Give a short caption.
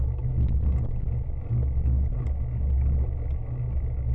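Heavy wind and ride rumble on a camera carried on a cyclocross bike riding over rough grass, with sharp clacks and rattles now and then as the bike jolts over bumps.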